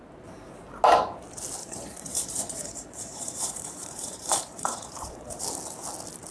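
Thin protective plastic wrapping crinkling and rustling as it is pulled off a small portable speaker by hand. There is a sharper crackle about a second in and a couple of clicks around the middle.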